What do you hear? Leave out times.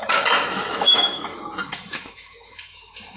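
Steel lid of a pressure cooker being picked up and fitted onto the pot and locked: a series of sharp metal clanks and knocks.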